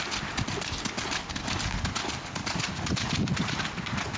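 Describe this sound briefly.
Hoofbeats of a Welsh pony moving at a brisk gait over a wet arena, a quick steady rhythm of hoof strikes.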